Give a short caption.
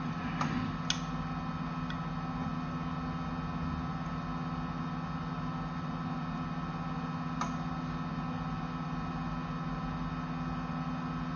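Continuous inkjet printer humming steadily through its shutdown sequence, with a few sharp clicks.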